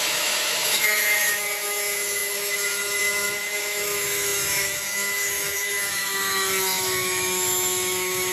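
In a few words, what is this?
angle grinder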